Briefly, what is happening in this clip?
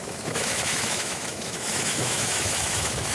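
Mountain bike rolling downhill over a leaf-covered forest trail: a steady rush of tyres through leaves and wind on the microphone.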